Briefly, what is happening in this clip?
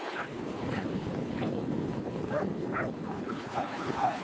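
Surf washing on a shingle beach, with wind buffeting the microphone.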